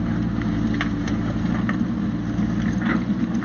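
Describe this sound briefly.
JCB backhoe loader's diesel engine running steadily while its backhoe bucket digs through rocky soil, stones knocking and clattering against the bucket.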